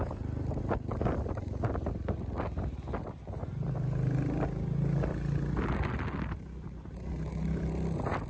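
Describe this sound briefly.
Royal Enfield Bullet motorcycle's single-cylinder engine running under way, with wind buffeting the microphone.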